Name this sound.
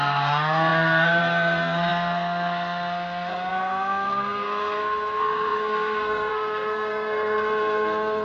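model airplane engine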